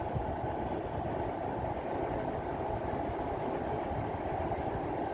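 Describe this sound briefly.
Kawasaki Heavy Industries C151 metro train running between stations, heard from inside the car: a steady rolling rumble of the train on the track with the whine of its permanent-magnet synchronous traction motors.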